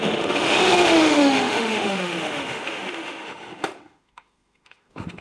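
Countertop blender running on a liquid mix of vinegar and soaked dates, its motor pitch falling steadily as it winds down, then switched off with a click about three and a half seconds in.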